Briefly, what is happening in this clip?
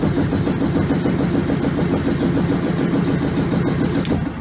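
Volkswagen Beetle's air-cooled flat-four being cranked over by the starter motor without firing, to build oil pressure while the carburettor is still unprimed.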